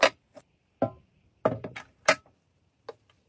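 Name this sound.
jewelry box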